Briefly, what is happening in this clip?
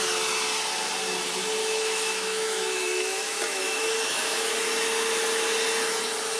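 Bissell CleanView Helix bagless upright vacuum cleaner running on carpet.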